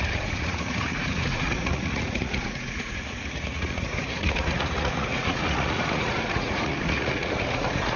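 A model railway train running steadily along the track, heard from a camera riding on it: a continuous motor whirr and wheel rumble on the rails, with a single knock about halfway through.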